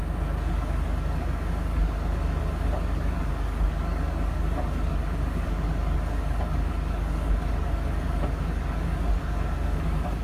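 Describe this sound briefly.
LS tractor's diesel engine running under load with its front-mounted Couture snowblower blowing snow, heard from inside the cab as a steady low drone with a thin whine on top.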